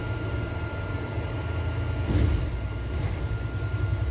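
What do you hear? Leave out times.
Cabin sound aboard an Alexander Dennis Enviro400 diesel double-decker bus on the move.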